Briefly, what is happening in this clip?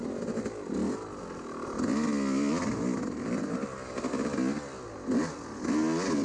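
Dirt bike engine being ridden on an enduro trail, revving up and dropping back over and over as the throttle is worked.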